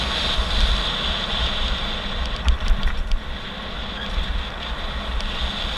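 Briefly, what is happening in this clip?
A mountain bike ridden fast down a gravel road, heard from a camera on the rider: wind rumbling on the microphone, tyres on loose gravel, and knocks and rattles over bumps.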